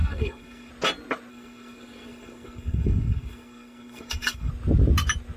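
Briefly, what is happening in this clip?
Handling noise as tableware is set down on a low wooden table: soft low thuds and a few sharp clicks.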